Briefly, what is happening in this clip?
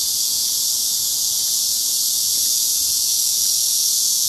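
Chorus of cicadas.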